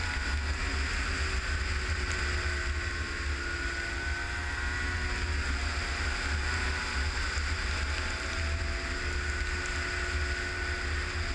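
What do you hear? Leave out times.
Arctic Cat ZR 500 snowmobile engine running on the move, its pitch rising and falling as the throttle varies, with heavy wind rumble on the microphone.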